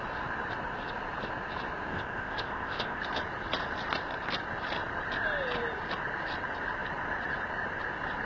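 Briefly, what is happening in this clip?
A horse's hooves on dirt while it circles on a lunge line: faint, scattered footfalls over a steady background hiss.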